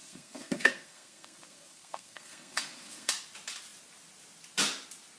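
A few separate sharp clicks and taps from a cat's paws and claws on a tile floor as it stumbles sideways with tape stuck to its side. The loudest taps come just under a second in and again just under five seconds in.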